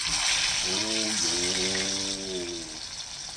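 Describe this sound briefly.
Pork patties sizzling in hot oil in a frying pan.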